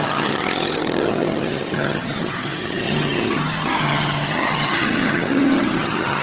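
Motocross dirt bikes revving on the track, the engine pitch dropping and climbing again several times.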